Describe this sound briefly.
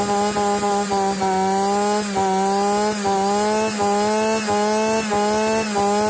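Shindaiwa S35F brush cutter's 35cc two-stroke engine idling.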